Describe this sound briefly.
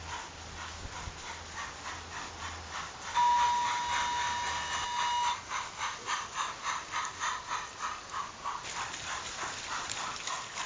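Garden-railway model steam tank locomotive running.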